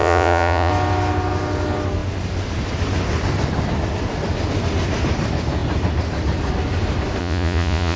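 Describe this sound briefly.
Norfolk Southern diesel freight train passing close by.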